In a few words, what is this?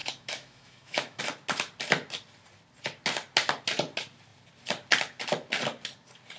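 shuffling cards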